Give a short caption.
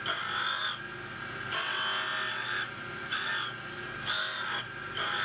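Sunnen cap grinder motor running steadily.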